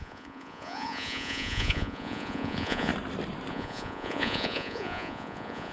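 River water running, with a dog giving short high whines that rise and fall, about a second in and again near the end.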